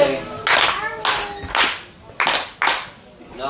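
Sharp hand claps, about six of them spread over two seconds and unevenly spaced, with voices just before and after.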